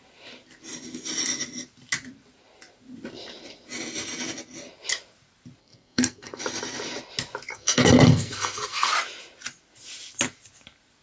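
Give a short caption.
Stanley knife scoring through thick grey board along a metal ruler, several short scraping strokes.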